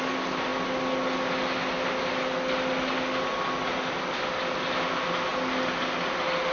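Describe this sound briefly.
Steady rushing background noise with a faint, even hum underneath. It has no distinct events.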